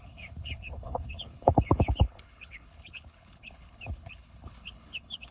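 Four-week-old chicks peeping, a steady scatter of short high cheeps. About one and a half seconds in comes a quick run of about six soft thumps, with one more a couple of seconds later.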